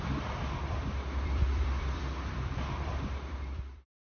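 Steady low rumble of wind buffeting a handheld phone's microphone outdoors, cutting off suddenly at the end.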